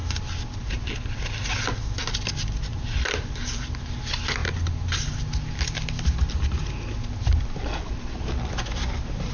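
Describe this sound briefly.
A stack of paper trading cards being handled in the hands: sharp, irregular clicks and snaps of the cards.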